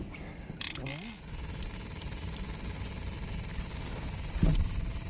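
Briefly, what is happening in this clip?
A landing net with a flathead catfish in it being brought aboard and handled on the boat deck: scattered knocks and scuffs.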